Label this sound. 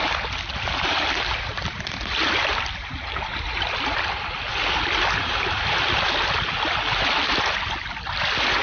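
waves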